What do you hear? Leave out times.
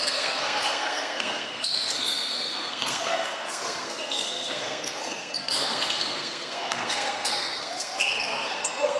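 Basketball game sounds in a gym: sneakers squeaking in many short high-pitched chirps on the hardwood court, the ball bouncing, and players and spectators calling out.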